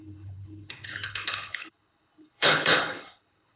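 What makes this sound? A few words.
cooking pan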